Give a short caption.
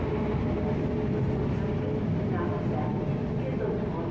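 Class 110 electric locomotive hauling a train of coaches away from a station platform.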